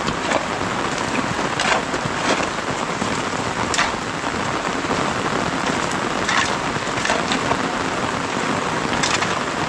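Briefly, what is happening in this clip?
Steady rain, with irregular scrapes and clinks of shovels digging into wet mud and stones.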